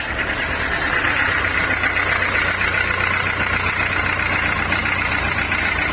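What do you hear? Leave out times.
Band sawmill running steadily: the machine's motor and spinning band blade give a constant whine.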